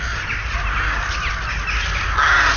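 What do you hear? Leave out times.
A flock of crows cawing again and again.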